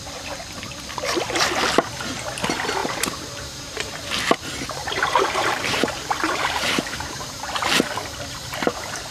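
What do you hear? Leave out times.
Fish simmering in an iron pan over a wood fire.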